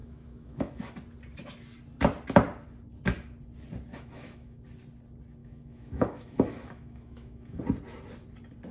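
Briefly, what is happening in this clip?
Knife cutting raw chicken breast on a plastic cutting board.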